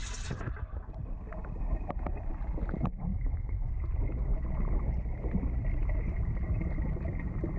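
Muffled, steady underwater rumble of water in a tilapia tank, with the inflow pouring in above heard through the water and scattered small clicks. The sound turns duller about half a second in, losing its higher hiss.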